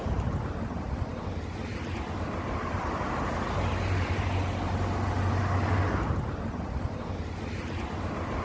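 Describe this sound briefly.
Road traffic passing close by on a highway: cars and trucks going past one after another, the tyre and engine noise swelling and fading several times over a steady low rumble.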